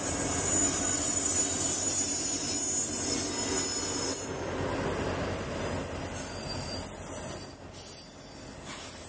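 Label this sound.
freight train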